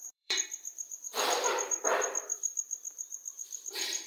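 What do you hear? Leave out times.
Steel kitchen utensils clanging as they are handled and set down on a concrete floor.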